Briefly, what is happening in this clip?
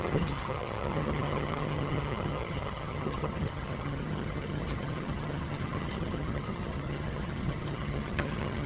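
A ute driving along a rough dirt track: steady engine and tyre rumble with wind on the microphone and occasional knocks and rattles over bumps.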